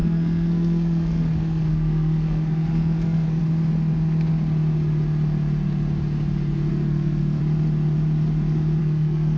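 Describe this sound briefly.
Side-by-side UTV engine running at a steady pitch while driving a dirt trail, heard from inside the open cab.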